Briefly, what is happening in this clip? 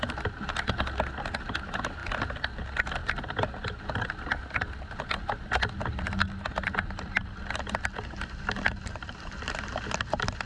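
Steady rain in a thunderstorm: many close drops tick and patter irregularly against nearby surfaces, over a steady low rumble.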